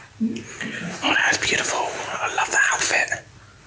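A person whispering, in short bursts from about a second in until about three and a half seconds in.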